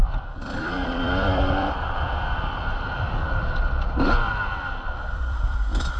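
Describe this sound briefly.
Motocross bike engine revving, its pitch rising and falling repeatedly as the throttle is worked.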